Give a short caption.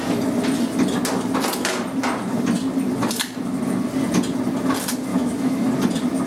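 Steady mechanical drone of bakery machinery running, with scattered clicks and clanks of metal baking trays and handling of dough.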